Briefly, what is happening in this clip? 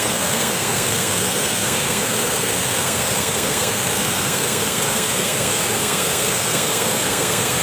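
Small waterfall pouring over a rock ledge into a river pool: a steady rush of falling water.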